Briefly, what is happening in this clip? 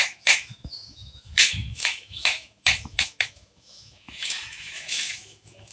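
Knife clicking against a plate again and again while cutting a steamed semolina dhokla into pieces: a run of sharp, irregular clicks.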